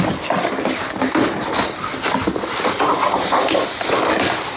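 A cardboard toy box and its plastic packaging being handled and turned over: scattered light taps, clicks and rustles, with a sharper knock about one and a half seconds in.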